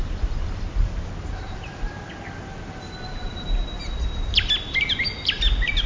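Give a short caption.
Several wild birds calling in bushland: thin drawn-out whistles.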